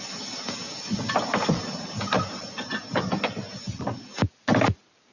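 A hiss cuts in suddenly, and over it a metal thurible's chains and lid clink sharply again and again as it is swung. Near the end the sound drops out and cuts back in, with a louder thump.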